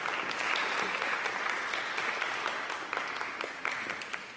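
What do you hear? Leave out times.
A brief hush.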